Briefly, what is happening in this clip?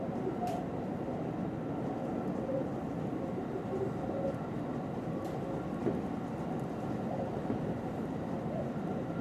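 Hanshin electric train running at speed, heard from just behind the driver's cab: a steady rumble of running noise with a faint steady tone and scattered clicks.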